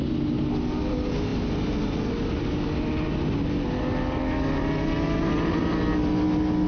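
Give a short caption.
Aprilia Tuono V4 Factory's V4 engine running at riding pace, its pitch climbing under throttle and dropping back several times as the rider accelerates and rolls off through bends. A steady rush of wind lies underneath.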